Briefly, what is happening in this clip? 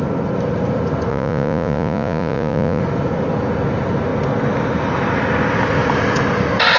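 Freight train rolling past at a distance, a steady low rumble heard from inside a vehicle.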